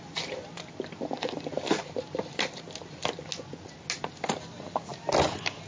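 Irregular close-up crunching and crackling clicks, with a louder crackle about four and a half seconds in.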